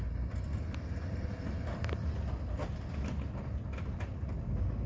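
Low, steady rumble of a 2009 Duramax LMM 6.6-litre V8 turbo-diesel pickup being backed up, with scattered light clicks over it.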